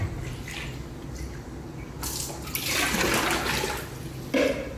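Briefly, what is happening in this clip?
Water poured from a plastic dipper into an aquarium, splashing in two longer pours, with a few sharp knocks of plastic against plastic.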